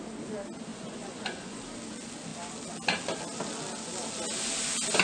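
Squid skewers sizzling on a hot flat iron griddle as they are pressed and turned, with a few sharp clicks of metal on the griddle. The sizzle swells louder and hissier near the end.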